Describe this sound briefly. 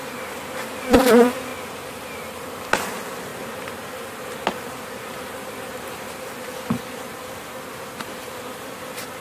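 Honeybees humming steadily over an open hive, with scattered sharp knocks and clicks of wooden frames being handled.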